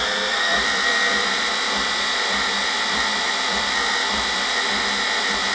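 Brushed washing-machine motor driving the drum through the belt, running with a steady electric whine that climbs a little in pitch just after the start and then holds, with a faint low pulse about twice a second. This is a test run after the speed-encoder magnet ring was fixed to the shaft, and it sounds alright.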